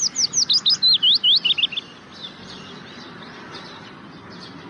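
Songbird singing: a loud run of quick, sweeping high chirps for about two seconds, then fainter birdsong continuing over a soft background hiss.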